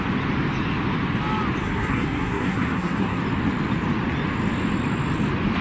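Steady rushing noise of fast-flowing muddy floodwater, an even hiss that does not let up.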